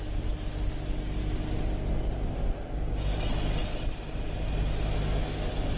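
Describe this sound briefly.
Motorcycle riding along the open road: the engine runs with a steady low note under wind and road noise.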